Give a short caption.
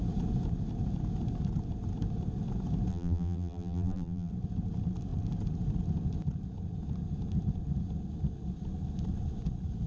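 Wind rushing over a bike-mounted action camera's microphone together with tyre noise from a bicycle rolling along asphalt: a loud, steady low rumble with a few faint clicks.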